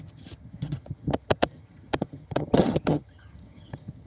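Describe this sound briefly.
A run of irregular knocks and taps.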